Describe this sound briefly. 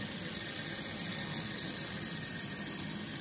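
Märklin 36240 class 24 model steam locomotive with its freight wagons running on the layout track.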